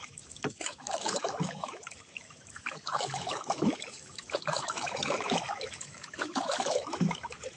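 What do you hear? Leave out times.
Water splashing and dripping off a three-layer trammel net as it is hauled by hand out of the river over the side of a small boat, in uneven splashes with a few sharp knocks.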